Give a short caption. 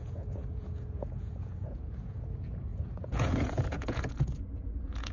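A plastic scoop digging into a bag of dry dog kibble.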